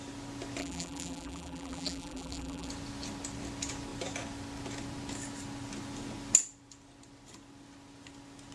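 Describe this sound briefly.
Scattered light clicks and metallic taps of small camera parts being handled as the front lens and shutter assembly of a Rolleiflex Automat TLR is fitted to the body against its awkward spring.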